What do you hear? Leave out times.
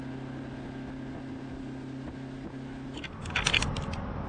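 Outboard jet boat motor running at a steady drone.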